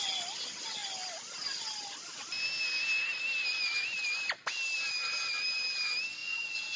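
Pneumatic belt file (narrow air belt sander) running against a steel truck frame rail, a steady high whine over the hiss of the air motor and the abrasive belt. It cuts out for a moment about four and a half seconds in and starts again.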